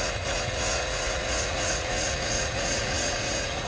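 Small two-stroke motorized bicycle engine running at a steady cruising speed, its pitch holding level.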